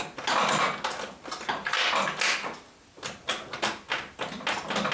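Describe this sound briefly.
Home-made gear shift linkage, built from car axle stabilizer rods with ball joints, being worked through the gears: a run of irregular clicks and clacks.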